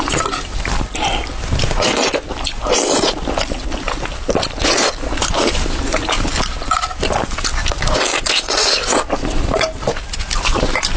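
Close-miked chewing and biting of braised pork: a loud, irregular run of wet smacks, squelches and clicks from the mouth.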